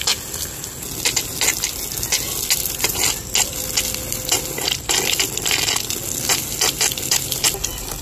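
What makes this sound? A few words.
garden hose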